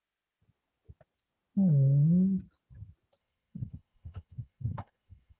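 A man's short hummed 'mm' about two seconds in, then computer keyboard keys typed in a quick irregular run of about a dozen clicks as a terminal command is entered.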